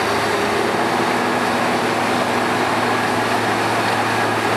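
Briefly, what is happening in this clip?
Claas combine harvester running steadily while cutting and threshing standing crop: a continuous engine hum under a dense mechanical rush.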